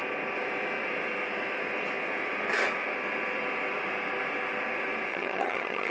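Gene Cafe CBR-101 coffee roaster running empty while it preheats its roasting drum: a steady whirr from its fan, heater and turning drum. A sharp click comes about three seconds in, and two fainter clicks near the end.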